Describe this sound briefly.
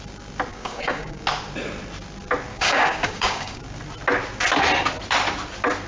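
Table tennis rally.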